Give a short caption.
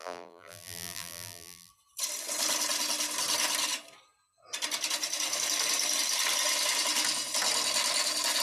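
A turning tool, such as a bowl gouge, cutting a spinning blank of green cedar on a wood lathe in three passes.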